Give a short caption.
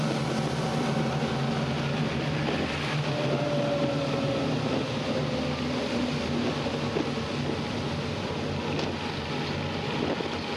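Steady engine, tyre and wind noise from inside a moving vehicle on the road, the engine's pitch rising and falling slowly with speed.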